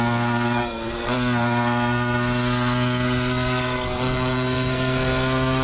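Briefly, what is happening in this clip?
Yamaha YG5T Trailmaster's small two-stroke single-cylinder engine pulling away from a stop.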